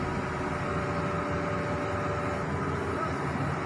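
Hitachi Zaxis 210-5G excavator's diesel engine running steadily, with a steady high whine over it.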